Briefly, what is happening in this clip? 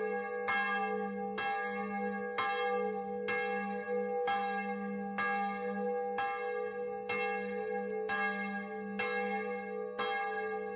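Swinging church bell from 1658, tuned to G#3, rung by its clapper in full peal.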